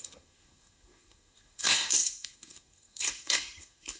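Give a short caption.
Thick slime being squeezed and worked by hand, giving dense runs of sticky clicks, pops and crackles.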